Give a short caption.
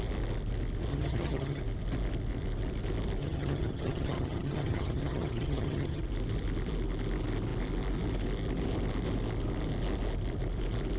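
Continuous rumble and rattle of a bicycle riding over cobblestones, the vibration picked up by a camera mounted low on the bike.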